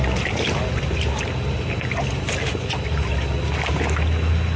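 Someone moving through wet streamside grass and shallow water: scattered rustles, crackles and small splashes, over a low rumble.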